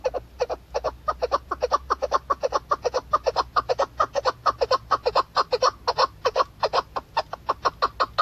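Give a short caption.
Caged chukar partridge calling.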